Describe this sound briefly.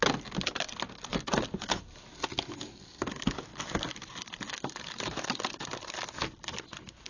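Red plastic wrapper crinkling and tearing as fingers pull it open.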